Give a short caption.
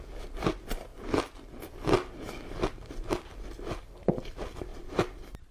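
Close-miked biting and chewing of hard frozen ice mixed with passion fruit: a dense, continuous run of sharp crunches and crackles.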